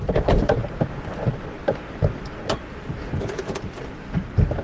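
A few sharp clicks and knocks, irregularly spaced, most of them in the first three seconds, with no motor or engine running.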